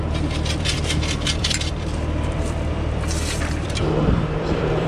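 An engine running steadily at idle, with a run of quick light clicks and scrapes during the first two seconds and a brief cluster again a little past three seconds in.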